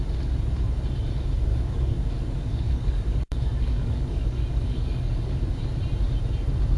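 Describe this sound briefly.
Car driving, heard from inside the cabin: a steady low rumble of engine and tyres on the road.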